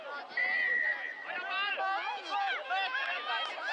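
A referee's whistle blast, one steady high note of under a second about half a second in, stopping play. Young players and onlookers shout and chatter around it.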